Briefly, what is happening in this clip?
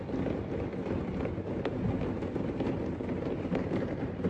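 A burning firework factory's stock of fireworks going off all at once: a dense, unbroken barrage of bangs and crackling over a continuous rumble.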